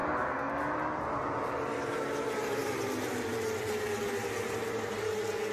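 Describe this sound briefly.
A pack of Superbike racing motorcycles passing at speed on the track. Several engines run at high revs, their pitch lines slowly rising and falling as the bikes go by.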